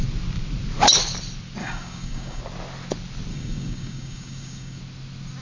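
Golf driver striking a teed ball: one sharp, loud crack about a second in.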